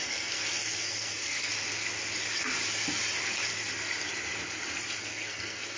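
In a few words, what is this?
frying pan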